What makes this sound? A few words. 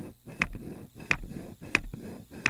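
wheel mechanism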